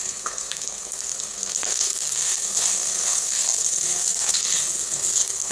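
Coconut pieces, whole spices and curry leaves sizzling as they roast in a little oil in a pan. From about two seconds in, a wooden spatula stirs them with scraping clicks against the pan.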